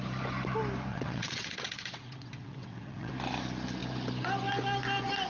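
Airsoft gun firing a short rapid full-auto burst of clicks about one and a half seconds in, over a steady low hum. A voice calls out near the end.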